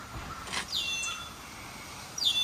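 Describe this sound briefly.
A songbird calling.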